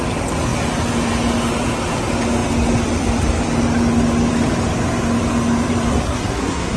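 Steady outdoor background noise with a low, steady mechanical hum that stops shortly before the end.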